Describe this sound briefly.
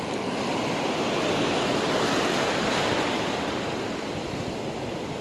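Churning ocean surf.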